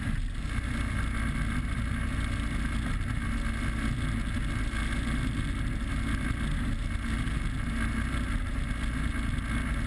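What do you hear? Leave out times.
Rigid inflatable powerboat running at speed: a steady engine drone mixed with rushing wind and spray on the microphone.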